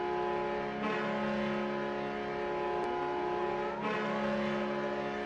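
The Rochester Americans' ice hockey goal horn blowing one long, steady, chord-like blast. It restarts about a second in and again about four seconds in, with a rising glide in pitch just before the second restart.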